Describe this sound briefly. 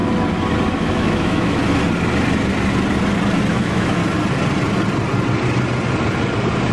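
Diesel-hauled container freight train passing close by on the station track.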